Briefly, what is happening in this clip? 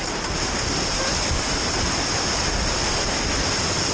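Whitewater rapids rushing steadily around a raft.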